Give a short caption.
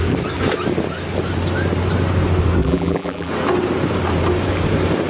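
Komatsu PC210 hydraulic excavator's diesel engine running under load as it digs, a low drone that swells and eases in stretches.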